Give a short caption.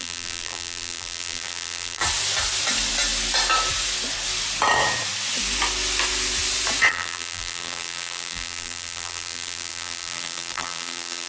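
Marinated pork strips sizzling in hot oil in a non-stick frying pan.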